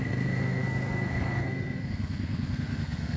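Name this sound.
motorcycle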